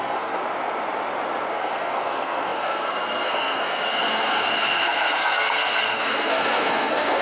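A JR East E231-series 1000 electric multiple-unit train running past along a station platform, with a steady rumble of wheels on rail. It grows a little louder as the cars go by, with a high steady ringing tone joining in about three and a half seconds in.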